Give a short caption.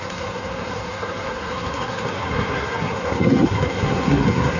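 Diesel locomotive hauling a passenger express approaching on the line.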